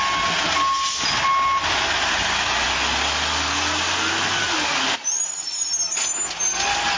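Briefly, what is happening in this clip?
Peterbilt garbage truck with an Amrep automated side loader running at the curb, its engine speeding up and settling back again and again as the hydraulic arm lifts, dumps and lowers the carts, with a rising and falling hydraulic whine.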